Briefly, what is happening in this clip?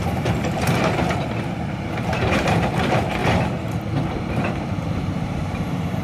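Komatsu PC300 hydraulic excavator running its diesel engine steadily under working load.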